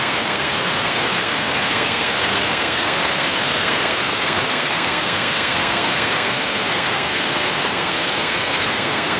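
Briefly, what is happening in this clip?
Dry ice blaster firing continuously through a flat nozzle: a loud, steady hiss of compressed air and dry ice pellets.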